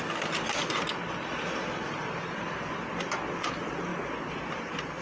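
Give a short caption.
Plastic side cover of a laser printer being pressed and fitted against the casing, giving a few scattered clicks and taps.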